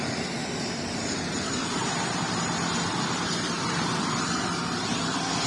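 Jet engines of an Indonesian Air Force Boeing airliner running as it taxis past: a steady rushing noise with a high whine that comes in about a second in and fades near the end.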